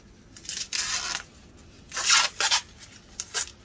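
Husk being torn and peeled back by hand from an ear of corn on the stalk: a run of dry tearing rustles, the longest lasting most of a second near the middle, the loudest about two seconds in.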